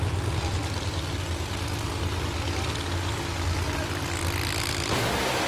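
A Funny Car's supercharged V8 drag engine idling loudly at the start line with a steady deep rumble. About four and a half seconds in it turns suddenly louder and harsher.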